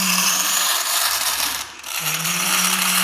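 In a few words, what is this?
toy gears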